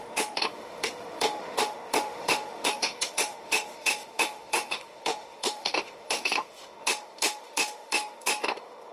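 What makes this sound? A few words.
hammer on anvil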